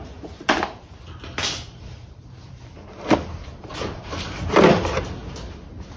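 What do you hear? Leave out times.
Plastic air-cleaner box and carburettors of a Kawasaki ZRX-II being worked loose by hand: scattered knocks, clunks and rattles of plastic and metal parts.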